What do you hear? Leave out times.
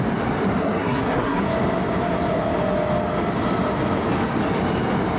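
Running noise of an E233-3000 series electric train heard from inside the passenger cabin at speed: a steady rumble of wheels on rail, with a few faint tones drifting in pitch.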